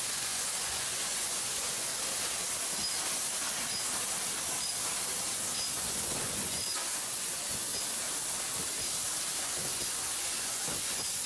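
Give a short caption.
Sheet-metal laser cutting machine at work: a steady high hiss of the cutting head's assist-gas jet, with short high pips here and there and faint clicks.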